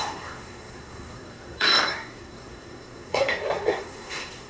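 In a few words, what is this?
jigger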